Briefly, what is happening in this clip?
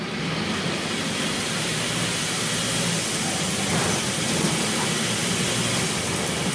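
A Scania N230UB single-decker bus under way.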